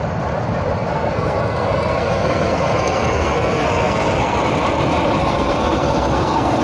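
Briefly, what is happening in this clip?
BR Standard Class 9F steam locomotive 92214 pulling away with a train.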